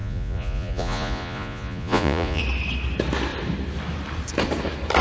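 Steady low hum of an indoor tennis hall between points, with scattered faint knocks and a few sharper thuds near the end, typical of a tennis ball being bounced on the hard court.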